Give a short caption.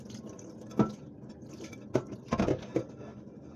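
Tap water running and splashing into a stainless steel sink while dishes are washed by hand, a glass bowl and a glass microwave turntable plate rinsed under the stream. Clinks and knocks of the dishes come in several bunches.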